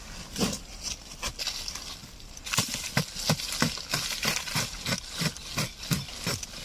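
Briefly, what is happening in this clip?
Digging into soil at the base of a tree: scraping and rustling of dirt and dry leaves.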